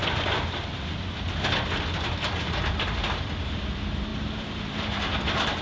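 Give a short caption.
Heavy rain pattering densely on a moving car, many fine drop ticks over the low rumble of the engine and tyres on a wet road.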